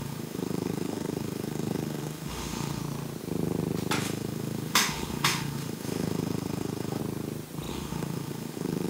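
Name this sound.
cat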